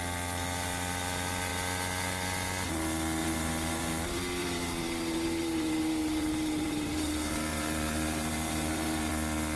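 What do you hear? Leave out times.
A 300-class superstock race motorcycle's engine held at high revs at racing speed, its pitch rising through the gears and stepping abruptly several times at gear changes, over steady wind rush.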